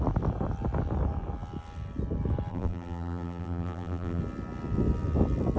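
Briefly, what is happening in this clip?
Four-stroke nitro engine of a radio-controlled Corsair warbird model running in flight, a steady propeller drone whose pitch shifts as the plane manoeuvres.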